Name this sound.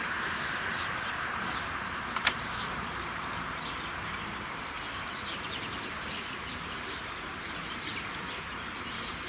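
birds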